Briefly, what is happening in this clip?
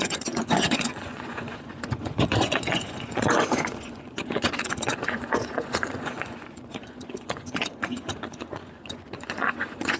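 Carrera Hellcat mountain bike rattling over a rough trail.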